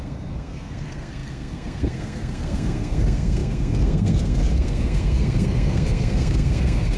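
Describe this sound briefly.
Wind buffeting an outdoor microphone.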